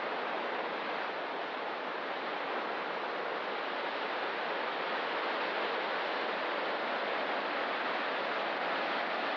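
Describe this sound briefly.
Ocean surf washing steadily on the shore: a continuous hiss of breaking water with only slight, slow rises and falls and no distinct crashes.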